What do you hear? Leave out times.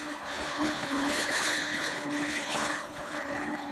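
A car spinning donuts with its engine held at steady high revs, dipping briefly now and then, while the spinning tyres squeal.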